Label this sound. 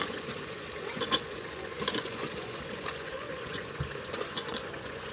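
cooking pot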